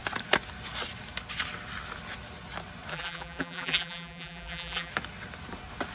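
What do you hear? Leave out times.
Sheets of thick cardstock being shuffled and flipped by hand: irregular light rustles and snaps, over a steady low background hum.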